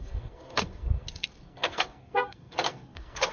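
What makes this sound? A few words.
car horn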